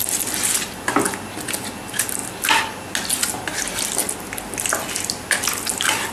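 A spoon mixing thick chicken curry in a non-stick karahi: soft squelching of the gravy with scattered light taps and scrapes of the spoon against the pan, the sharpest a little under three seconds in.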